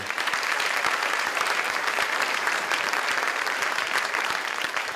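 Audience applauding: many people clapping at once, a dense steady patter of claps.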